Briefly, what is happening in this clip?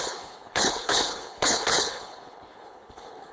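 Rifle shots fired during a match stage.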